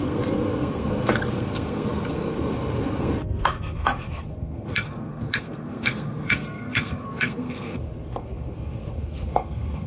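Kitchen knife cutting a block of konjac on an end-grain wooden cutting board: eight sharp knocks of the blade on the board, about two a second, begin about three seconds in. Two fainter knocks follow near the end.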